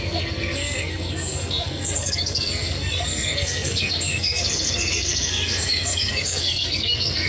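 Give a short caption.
Dense chorus of many birds chirping and calling together.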